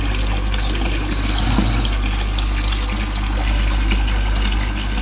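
Koi pond water trickling and pouring steadily over a steady low hum.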